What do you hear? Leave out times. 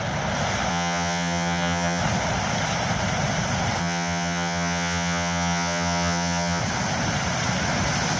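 A combine harvester cutting corn and a John Deere tractor pulling a grain cart, their diesel engines and threshing machinery running steadily and loudly.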